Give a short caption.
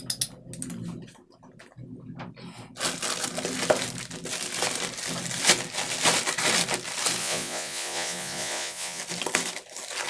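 Plastic courier mailer and bubble wrap crinkling and tearing as a parcel is slit open and unwrapped, in irregular bursts with a couple of short pauses.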